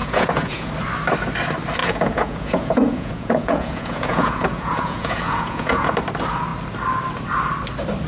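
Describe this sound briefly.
Stiff plastic fan shroud being worked into place by hand around the radiator and fan, giving irregular clicks and knocks.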